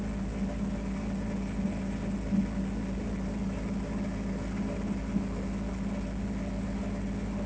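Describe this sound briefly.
Engine of a side-by-side off-road vehicle running steadily at cruising speed: an even drone.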